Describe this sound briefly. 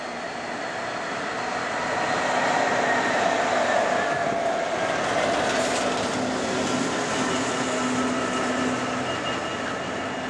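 EWS Class 66 diesel freight locomotive passing close by.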